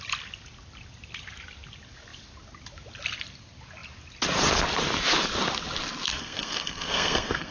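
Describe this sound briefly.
Water sloshing and trickling in soft, separate swells, like small waves lapping at a lake shore.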